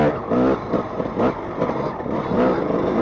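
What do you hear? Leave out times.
Suzuki enduro motorcycle engine revving hard.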